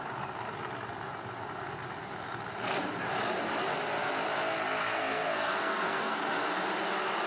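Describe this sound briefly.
Two alcohol-burning Top Alcohol Funny Car drag racers launching and running at full throttle down the strip.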